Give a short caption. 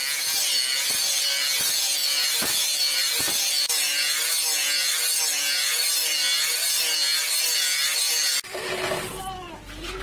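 Electric angle grinder with a sanding disc grinding the flat of a steel cleaver blade.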